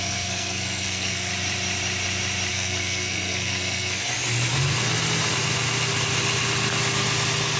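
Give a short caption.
Homemade 2x72 belt grinder, driven by a 1.5 hp Baldor three-phase motor through a VFD, running with no workpiece, a steady hum and whine over a noisy haze.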